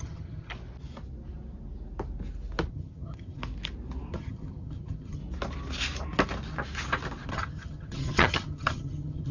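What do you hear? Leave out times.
Paper pages of a hardbound planner and a notebook being flipped and handled.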